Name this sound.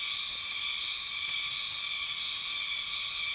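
insects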